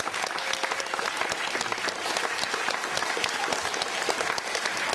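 Audience applauding: dense, steady clapping of many hands.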